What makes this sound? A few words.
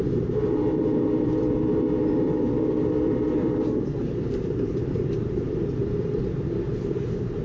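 train horn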